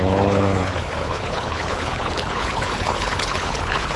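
Steady splashing and churning of water from a dense crowd of carp and tilapia thrashing at the surface for thrown food.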